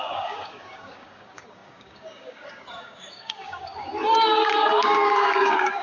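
A table tennis ball clicks off paddles and the table in a rally. About four seconds in, people's voices shout out loudly, the loudest part, as the point ends.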